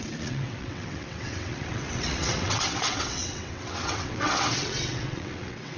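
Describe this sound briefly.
A few metallic clanks as the steel-tube footstool frame is handled, over a steady low hum.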